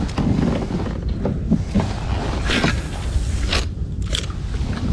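Irregular light clicks and taps as a spinning rod and reel are picked up and handled in a plastic fishing kayak, over a low steady rumble.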